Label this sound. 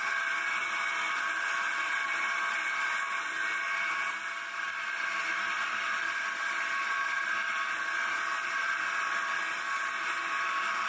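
lathe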